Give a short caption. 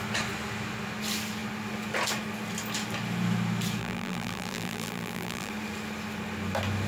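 Knocks and clunks of a metal-cutting chop saw being shifted and set down on a hard floor, with its power cord being handled.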